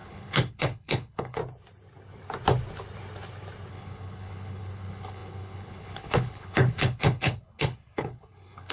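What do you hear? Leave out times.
Poly-headed leather mallet striking a metal tool held upright on a leather collar strap. The sharp knocks come in clusters: one alone, a quick run of about five, a single knock.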